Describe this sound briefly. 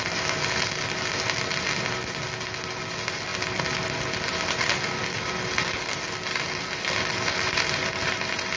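Stick (SMAW) welding arc from a Multipro EG 200A SC inverter welder burning an LB electrode: a steady crackling sizzle.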